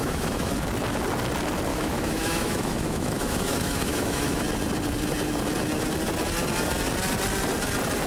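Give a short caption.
Vortex Mini ROK 60cc two-stroke kart engine running under way.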